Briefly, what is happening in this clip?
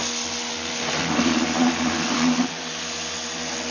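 Pressure washer running: a steady motor hum under the hiss of the high-pressure water jet blasting mud and dirt off car bodywork.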